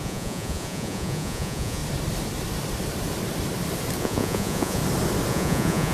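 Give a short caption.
Ocean surf breaking and washing up a beach.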